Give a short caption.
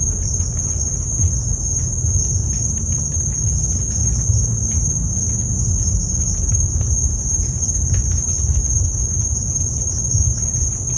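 Night chorus of crickets: a steady, high-pitched trill, over a low rumble.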